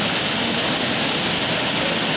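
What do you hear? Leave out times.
Steady rain falling, an even hiss.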